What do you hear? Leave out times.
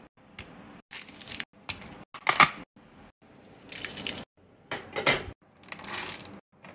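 Packaging and a small object being handled and unwrapped by hand: scattered clicks and taps.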